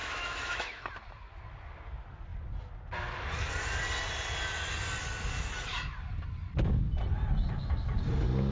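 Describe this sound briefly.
Corded circular saw cross-cutting 2x4 studs: two cuts, each a high motor whine that sags in pitch as the blade bites and rises again as it clears.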